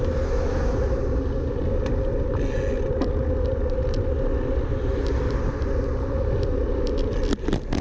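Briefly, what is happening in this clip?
A car driving: a steady low rumble of engine and road noise, with scattered small knocks and rattles.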